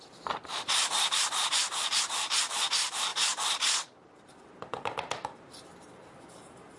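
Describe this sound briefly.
Basswood panel being rubbed back and forth by hand on 120-grit sandpaper laid on flat MDF, in rapid, even strokes. There are two long runs of strokes with a brief break between them.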